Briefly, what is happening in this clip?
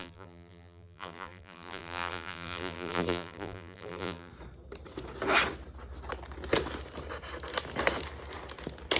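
Clear plastic blister packaging crinkling and rustling in irregular bursts as hands pull it and the doll stands out of a cardboard toy box.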